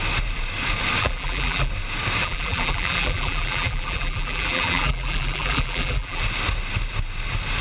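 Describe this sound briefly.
Performance powerboat running at speed across choppy water: a steady low engine drone buried in a heavy rush of wind and water, with frequent uneven jolts.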